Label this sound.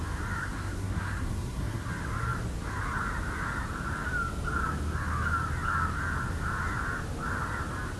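bird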